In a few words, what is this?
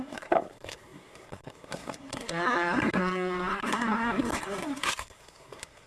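cow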